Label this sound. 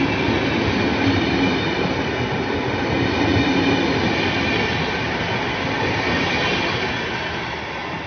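train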